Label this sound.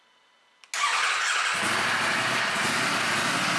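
motorcycle engine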